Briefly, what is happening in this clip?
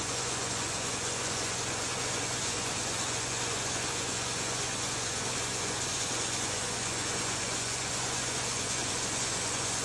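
Small engine running steadily as a homemade bandsaw mill's blade cuts a black walnut log.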